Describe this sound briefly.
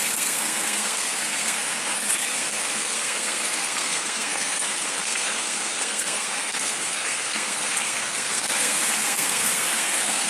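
Steady rain falling on wet paving stones and leaves, with scattered louder drops ticking.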